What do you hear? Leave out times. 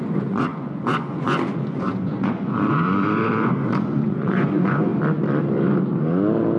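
Several motorbike engines revving up and down close by, overlapping.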